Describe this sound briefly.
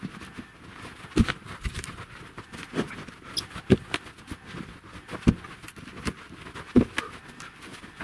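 Sawn firewood rounds being tossed from a sled onto a woodpile.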